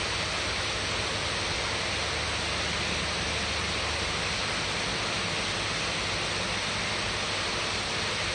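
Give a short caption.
Steady rushing of running water at an even level throughout, with a faint steady hum underneath.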